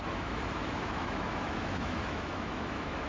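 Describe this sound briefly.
Heavy storm surf breaking over rocks and a harbour breakwater, with storm wind: a loud, steady, unbroken wash of wave noise.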